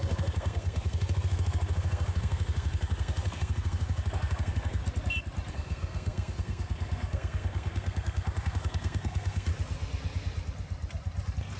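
KTM 390 Adventure's single-cylinder engine running at low revs with an even, fast thudding pulse as the bike creeps along an icy road, dropping away and quieter near the end.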